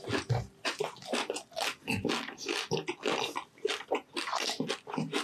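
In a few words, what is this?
chewing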